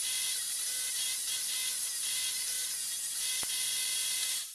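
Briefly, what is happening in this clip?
Corded electric drill clamped in a bench holder, running at speed with an 80-grit sanding disc as a wooden bowl is sanded against it: a steady motor whine under a loud, hissing grind.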